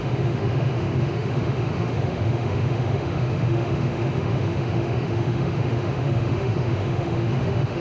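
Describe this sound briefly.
A steady low mechanical hum with hiss, unchanging, with no distinct knocks or clicks.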